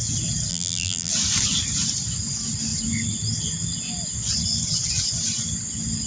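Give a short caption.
Steady high-pitched chorus of crickets and other insects, with scattered faint short bird chirps over a low rumble.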